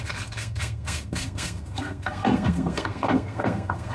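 A sponge with shampoo scrubbing a bag: a quick run of rubbing strokes, several a second, growing louder about halfway through.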